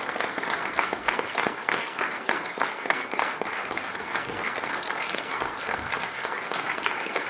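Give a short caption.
A small audience applauding.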